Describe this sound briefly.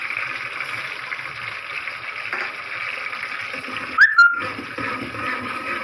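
Hot oil sizzling in a cooking pot.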